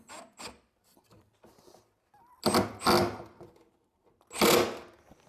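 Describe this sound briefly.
Cordless impact driver driving screws in several short bursts.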